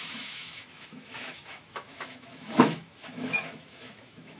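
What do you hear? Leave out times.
Chalk writing on a blackboard.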